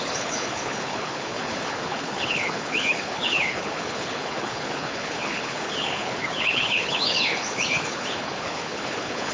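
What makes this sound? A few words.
birds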